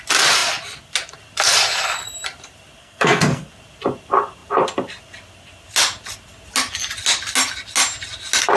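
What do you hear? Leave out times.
Metal hand tools and engine parts clanking and clicking against each other and the workbench while a cylinder of a homemade compressed-air engine is taken apart.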